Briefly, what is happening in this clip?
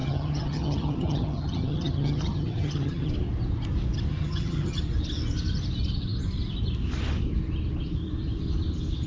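Birds chirping now and then over a steady low background rumble.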